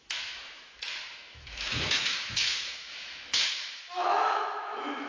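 Kendo sparring: a run of sharp cracks from bamboo shinai striking, with heavy bare-foot stamps on the floor, each echoing. About three and a half seconds in comes a long, held shout (kiai) lasting well over a second.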